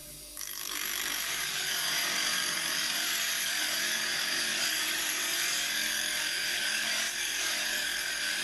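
Steel chisel held against the running wheel of a heavy-duty NuTools bench grinder: a loud, steady grinding hiss starts about half a second in and cuts off sharply at the end, over the motor's steady hum.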